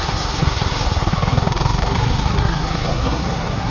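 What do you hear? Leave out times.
Motor scooter's small engine running steadily as it rides through floodwater, with the water churning around the wheels.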